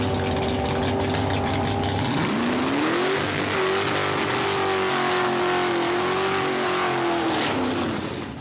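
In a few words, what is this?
car engine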